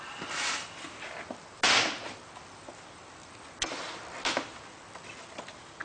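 Hard plastic carry case being opened: a click and a rustle, then a loud clack about two seconds in as the lid swings open, followed by two sharper clicks as the case is handled.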